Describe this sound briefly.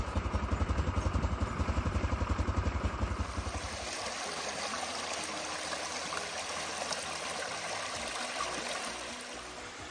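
ATV engine running while being ridden.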